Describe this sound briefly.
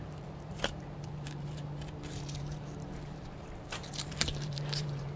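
Flexible fillet knife cutting through a mangrove snapper's flesh along the bones, giving scattered short clicks and crunches as the blade works, over a steady low hum.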